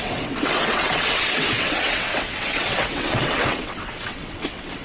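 A paper napkin crinkling and rustling as it is crumpled in the hands, a dense crackle that lasts about three seconds and then fades.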